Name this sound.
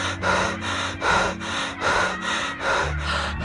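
breathing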